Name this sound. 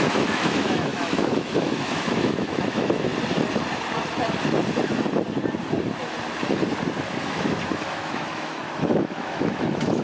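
wind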